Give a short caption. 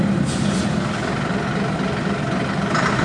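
Small diesel shunting locomotive's engine running steadily as it moves slowly along the line with a coach.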